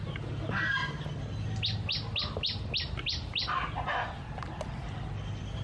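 A bird calling outdoors: a quick run of about seven high, falling notes, evenly spaced, from about one and a half seconds in, with rougher calls shortly before and after it.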